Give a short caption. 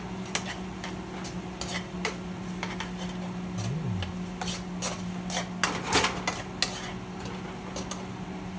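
Beef, bell peppers and onion sizzling in a nonstick wok while tongs stir and toss them, clicking and scraping against the pan.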